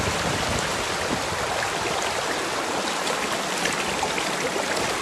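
Shallow rocky mountain stream flowing, a steady rush of water.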